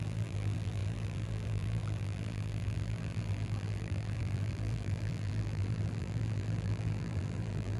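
Steady rumbling noise with a hiss over it, even throughout with no distinct events.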